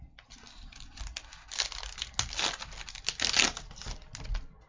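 Foil wrapper of a Panini Select soccer card pack crinkling and tearing as it is ripped open by hand. The crackle starts about half a second in and stops shortly before the end.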